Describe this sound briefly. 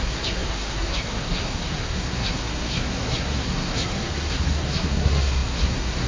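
A flock of Eurasian tree sparrows chirping as they feed on the ground, adults and begging young.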